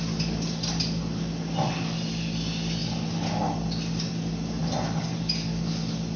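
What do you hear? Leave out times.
Chopi blackbirds (pássaro-preto) giving short calls now and then, over a steady low hum and scattered light clicks and taps.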